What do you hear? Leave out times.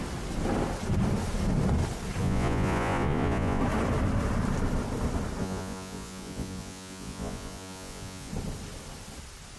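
Thunderstorm: steady rain with a continuous low rumble of thunder.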